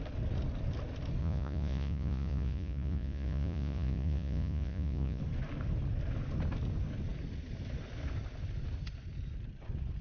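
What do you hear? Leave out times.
Wind buffeting the microphone of a mountain bike riding fast down a dry dirt trail: a heavy, uneven low rumble, with tyre noise on the dirt and a few faint clicks from the bike.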